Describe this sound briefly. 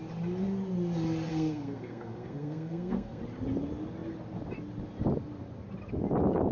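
Small 50cc moped engine being ridden out of sight, its pitch rising and falling a few times as it revs up and eases off.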